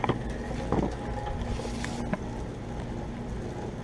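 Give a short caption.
2004 Comfort Range two-ton heat pump outdoor unit in defrost, its compressor humming steadily with the fan stopped, over a faint hiss.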